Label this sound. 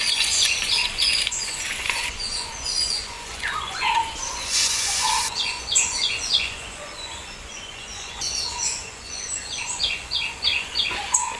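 bird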